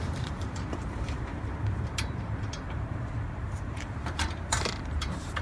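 Scattered light metallic clicks and rattles as a bicycle's rear wheel and chain are handled and seated in the frame's dropouts, over a steady low background rumble.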